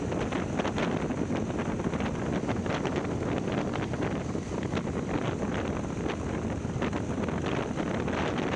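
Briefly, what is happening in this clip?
Wind buffeting the microphone of a camera mounted on a moving motorcycle, a dense rushing roar over the bike's running noise.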